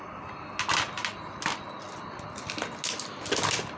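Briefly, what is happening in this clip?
Irregular clicks, knocks and short scrapes of a Moulinex blender's white plastic housing and its rusted motor being handled and set down on a table as they are pulled apart.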